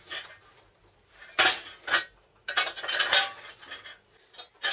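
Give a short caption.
Hand tools worked over a welded steel frame.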